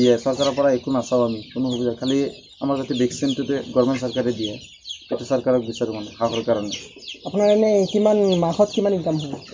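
Many farm chickens clucking and cheeping steadily in a poultry shed, under a man talking.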